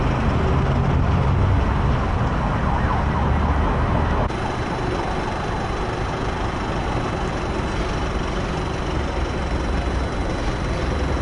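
Steady road-vehicle and traffic noise with a low rumble, changing abruptly about four and a half seconds in.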